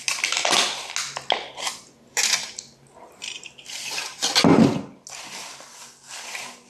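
Crinkling and rustling of the torn foil lid from an instant-noodle cup, in a run of short bursts. Then a paper napkin rustles against the face, with one louder burst about four and a half seconds in.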